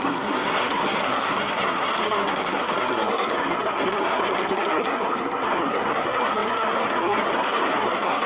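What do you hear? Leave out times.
A B&M wing coaster train being hauled up the chain lift hill: a steady, rapid mechanical clatter of the lift chain and the ratcheting anti-rollback dogs, unbroken throughout.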